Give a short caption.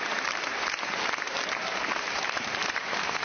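Audience applauding loudly and steadily after a choir performance.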